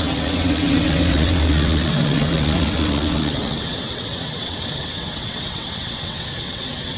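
Steady background hiss with a low engine hum, as of a passing vehicle, that swells slightly and then fades out a little under three and a half seconds in.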